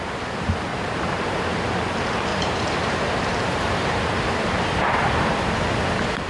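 A golf club striking a chipped shot with a single sharp click, a duffed chip, over steady wind noise. Near the end a drawn-out wavering groan of a voice follows.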